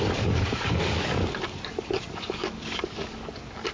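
A person chewing a big mouthful of a lamb bowl close to the microphone. The chewing is loudest over the first second and a half, then goes on more softly with scattered small wet clicks.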